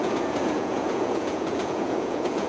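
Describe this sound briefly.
Diesel-hauled passenger train running on the rails, with steady wheel clatter and engine rumble.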